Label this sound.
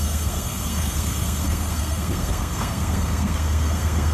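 train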